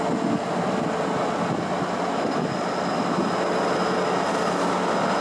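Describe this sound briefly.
HST Class 43 diesel power car running as the InterCity 125 rolls slowly into the platform, a steady engine drone with a faint hum that gradually grows louder as it approaches.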